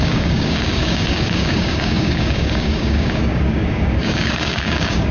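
Aerosol can of whipped cream spraying onto a strawberry: one long spray, a short break a little before three and a half seconds in, then a second shorter spray.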